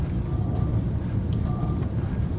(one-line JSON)
{"title": "Różana, Siemianowice Śląskie, Polska - Dishwasher", "date": "2019-04-30 22:00:00", "description": "Dishwasher sounds\nTascam DR-100 (UNI mics)", "latitude": "50.31", "longitude": "19.04", "altitude": "276", "timezone": "GMT+1"}